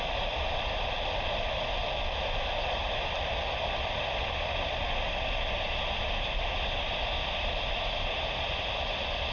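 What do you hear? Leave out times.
Steady hiss of static from an air traffic control radio receiver between transmissions.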